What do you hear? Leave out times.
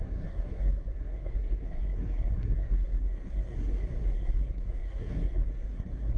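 Steady rumble of a car's engine and tyres on the road, heard from inside the cabin while driving.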